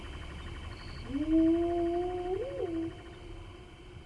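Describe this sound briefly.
A faint, low, drawn-out animal-like call.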